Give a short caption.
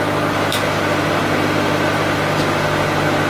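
Microwave oven running mid-cycle: a steady low electrical hum with fan noise.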